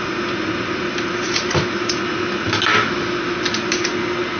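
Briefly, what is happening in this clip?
Small pieces of adhesive tape being torn off and pressed down by hand over parchment paper.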